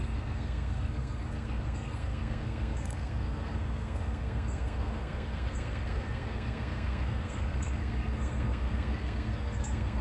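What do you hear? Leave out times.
EMD GP9 diesel-electric locomotive with a 16-cylinder two-stroke 567 engine approaching slowly, its engine running with a steady low drone.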